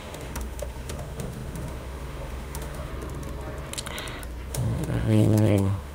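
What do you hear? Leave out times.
Typing on a computer keyboard: irregular keystroke clicks.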